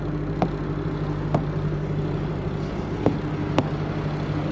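Semi-truck diesel engine idling steadily, a low, even hum. Four short, sharp clicks break in over it, the last two close together.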